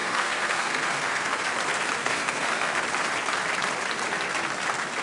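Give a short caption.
A large concert audience applauding: a dense, even patter of many hands clapping that slowly fades.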